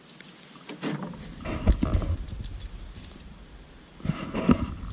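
Bunch of keys jangling and clinking at a padlocked wooden shed door as a key is tried in the lock, with a loud knock about two seconds in.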